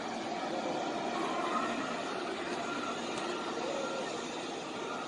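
Steady murmur of a large crowd, with faint distant voices rising and falling in it.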